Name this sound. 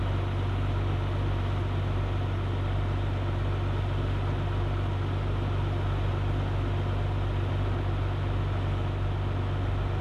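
truck engine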